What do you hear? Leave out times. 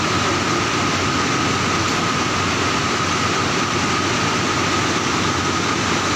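LMW finisher draw frame running steadily: continuous loud machine noise with a constant whine.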